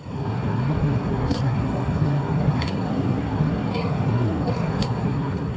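Steady outdoor background noise fading in, with a handful of short, ringing metallic clinks scattered through it.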